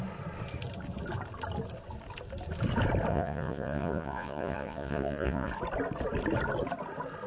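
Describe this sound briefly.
Scuba diver breathing through a regulator, heard underwater.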